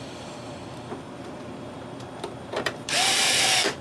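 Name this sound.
electric screwdriver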